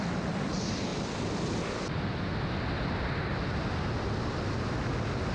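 Steady rushing wind noise buffeting the microphone, the airflow of a wingsuit flight at speed.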